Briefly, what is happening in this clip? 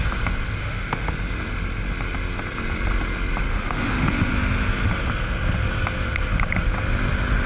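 Dirt bike engine running under way, its pitch rising and falling repeatedly as the throttle is opened and closed.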